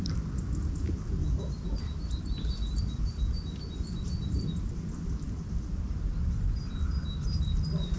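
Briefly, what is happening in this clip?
Birds singing.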